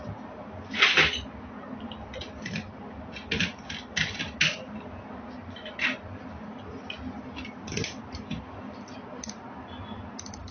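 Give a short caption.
Plastic building blocks being handled and snapped together: scattered sharp clicks.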